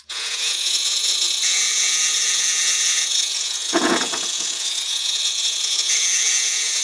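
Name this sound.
power tool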